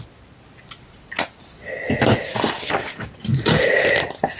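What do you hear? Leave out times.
Prop banknotes and a clear plastic binder pouch being handled: a few faint taps.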